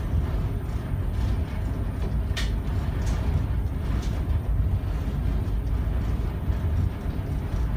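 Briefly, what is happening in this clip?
Towboat's diesel engines running steadily under load as it pushes a barge tow: a low, even rumble heard inside the pilothouse, with a few faint ticks.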